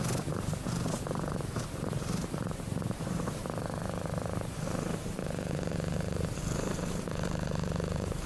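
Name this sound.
cat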